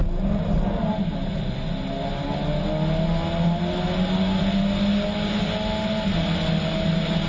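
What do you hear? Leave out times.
2016 Volkswagen Golf R MK7's turbocharged four-cylinder engine pulling hard through its DSG gearbox, heard from inside the car. Its pitch climbs and drops with gear changes and throttle.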